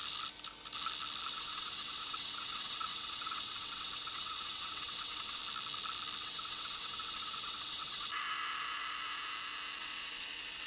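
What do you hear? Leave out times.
Areal Technology A260 2.5-inch hard drive seeking nonstop under a seek benchmark: its head actuator makes a dense, high-pitched buzzing chatter over the low hum of the spindle.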